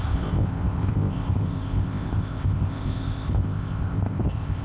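Motorcycle ride heard from on board: engines running and wind buffeting the microphone, a loud, uneven low rumble.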